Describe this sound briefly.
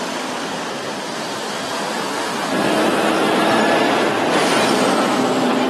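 Road traffic going past: a steady outdoor rush.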